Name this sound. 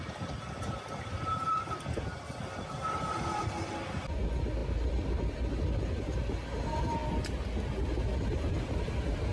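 lathe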